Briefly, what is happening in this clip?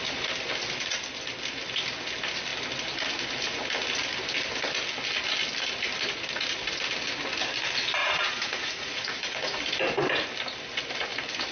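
Sliced, marinated chicken searing in hot vegetable oil in a steel wok: a steady sizzle full of crackles and pops, the meat left undisturbed to brown before the first stir.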